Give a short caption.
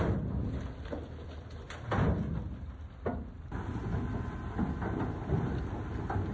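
Heavy diesel construction machinery running with a steady low rumble.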